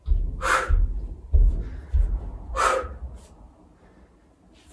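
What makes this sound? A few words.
breathing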